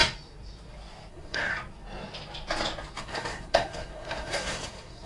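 Plate handling: a sharp knock just after the start, then a few softer scrapes and clinks as chicken and a red plastic portion-control plate are shifted on a ceramic dinner plate.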